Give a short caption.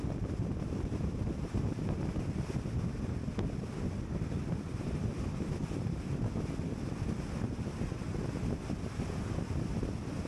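Steady wind and road rumble from a car driving at highway speed, a constant low rush with no changes.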